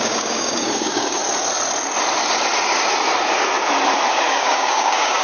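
Class 37 diesel locomotive passing at speed with its English Electric engine working hard, a high whistle falling in pitch as it goes by, then a long rake of Mark 1 coaches running past, loud and steady.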